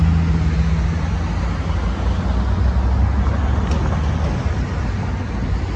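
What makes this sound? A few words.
crossing bell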